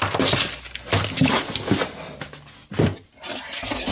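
Cardboard boxes handled: small product boxes pulled out of a cardboard shipping carton and set down on a bench, giving a few dull knocks and scrapes of cardboard, the sharpest about three seconds in.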